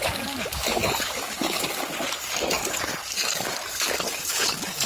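Repeated splashing and sloshing of legs wading quickly through shallow, muddy water.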